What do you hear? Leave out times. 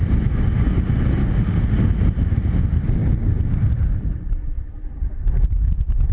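Wind buffeting the microphone of a camera on a swinging pendulum ride: a dense rush, heaviest in the low end, with scattered small clicks.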